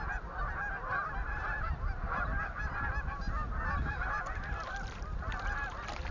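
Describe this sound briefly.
A large flock of Canada geese honking continuously, many calls overlapping at once.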